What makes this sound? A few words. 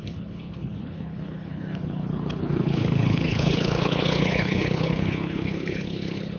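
vehicle engine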